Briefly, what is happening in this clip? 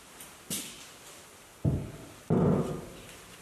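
Heavy clunks of a Porsche 911 rear trailing arm assembly falling.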